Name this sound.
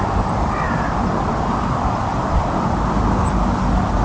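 puppy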